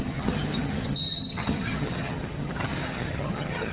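Basketball arena sound during a college game: crowd noise with a basketball bouncing on the hardwood court, and a brief high-pitched tone about a second in.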